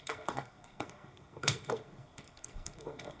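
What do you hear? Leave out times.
K'nex plastic rods and connectors clicking and snapping as they are handled and fitted together: irregular sharp clicks, a few much louder than the rest.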